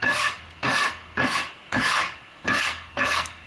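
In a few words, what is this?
bench scraper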